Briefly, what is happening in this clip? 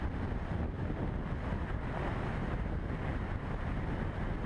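Steady wind rush on a motorcycle-mounted camera's microphone at highway speed, with the motorcycle's running and road noise underneath.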